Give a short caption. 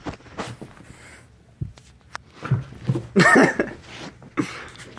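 Soft thumps and scuffling on carpet as two kittens play-fight on the stairs.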